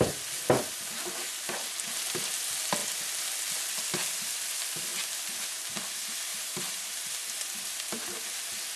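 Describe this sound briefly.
Chopped onion, scallions, hot pepper and garlic sizzling steadily in oil in a nonstick frying pan, with a spatula tapping and scraping against the pan as they are stirred.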